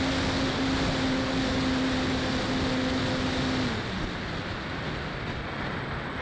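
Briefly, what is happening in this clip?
Onboard sound of a ParkZone T-28 park flyer's electric motor and propeller under a steady rushing of air over the airframe.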